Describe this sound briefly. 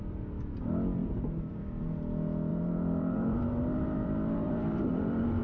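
Mercedes-AMG GT C's 4.0-litre twin-turbo V8 heard from inside the cabin, pulling through the gears of its 7-speed dual-clutch gearbox.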